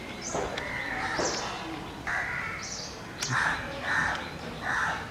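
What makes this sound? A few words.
crow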